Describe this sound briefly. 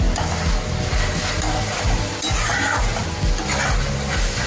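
Metal spatula stirring and scraping vegetables around a metal kadhai (wok) over a gas flame, with a light sizzle of frying underneath.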